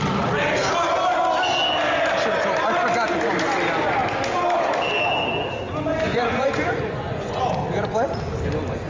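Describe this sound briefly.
Volleyball being served and hit during a rally in a gymnasium: sharp hand-on-ball smacks and ball bounces, over steady, indistinct chatter and calls from players and onlookers that echo in the hall.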